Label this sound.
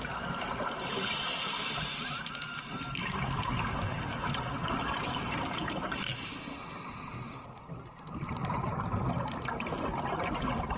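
scuba regulator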